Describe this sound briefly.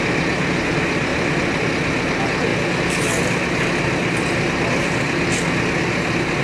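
Heavy diesel engine of the assist crane running steadily while it holds the Marion 111M's upper works on its hook.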